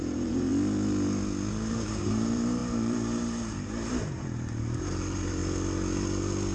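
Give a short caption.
Off-road dirt bike engine, heard close up from on the bike, revving up and down as the rider works the throttle along a rough course.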